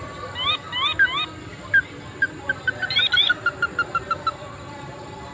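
Crake calls: sets of three short rising notes, then a run of short clipped notes that comes faster and faster and then stops.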